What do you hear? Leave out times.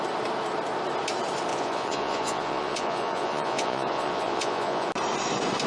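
Steady road noise of a car driving at highway speed, heard from inside the cabin, with faint irregular ticks.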